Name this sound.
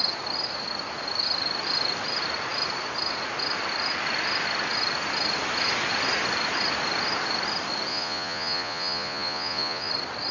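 chirping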